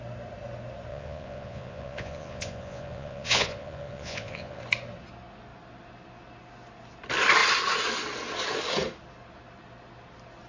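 Paint-mixing paddle knocking and clicking against plastic paint buckets as it is lifted out of the mixed paint and set into a second bucket. Near the end comes a loud rushing noise lasting about a second and a half.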